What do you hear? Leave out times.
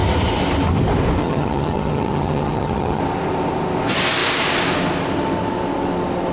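Compressed air hissing from a JR West Series 103 electric train.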